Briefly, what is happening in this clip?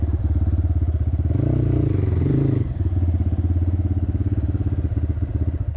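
Crossfire HJ250 motorcycle engine running with the dB killer taken out of its exhaust, its pitch swelling and easing a few times.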